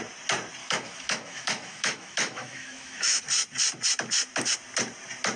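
Renovation work banging on a house wall with a hammer: a steady run of sharp blows, about three a second, with a short pause a little before halfway.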